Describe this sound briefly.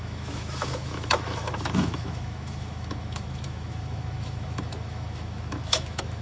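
A steady low hum under a few light metallic clicks and knocks from hands and tools working around the serpentine belt and pulleys in the engine bay.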